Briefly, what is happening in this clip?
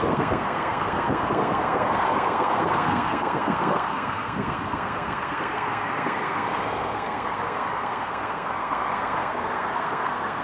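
Scania OmniLink city bus pulling away from a stop amid steady road traffic.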